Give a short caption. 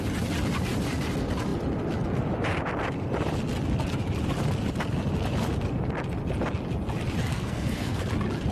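Wind buffeting the camera microphone on a moving bike: a steady, loud low rumble of rushing air, with no engine note.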